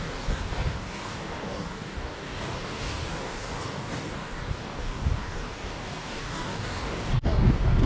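Sea waves washing and breaking over granite rocks, with wind. About seven seconds in, the sound cuts to much louder low wind buffeting the microphone.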